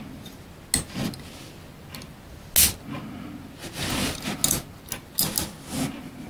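Small Circassian-type miquelet flintlock lock worked by hand, a steel mechanism. A single loud, sharp metallic snap about two and a half seconds in, as the lock is tripped and the cock drops onto the battery, throwing it open. Fainter clicks of the lock parts come before it and in a cluster near the end as the lock is handled and reset.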